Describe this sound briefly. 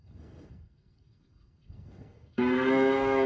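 Cows mooing.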